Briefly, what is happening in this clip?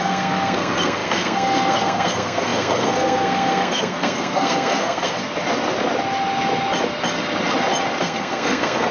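Diesel-hauled passenger train passing close by, the coaches' wheels clattering over the rail joints in a steady loud rumble.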